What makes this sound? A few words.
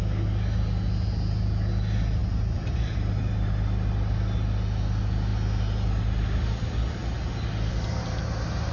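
engine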